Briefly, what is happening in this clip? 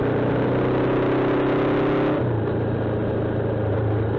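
Motorcycle engine heard from on board while riding, pulling up in pitch as it accelerates.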